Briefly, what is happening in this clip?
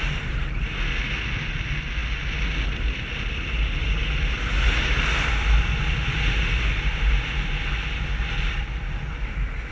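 Wind rushing over a GoPro's microphone in paragliding flight.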